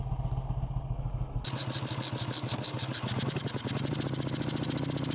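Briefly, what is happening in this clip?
Vincent Rapide Series C 1000 cc V-twin engine running.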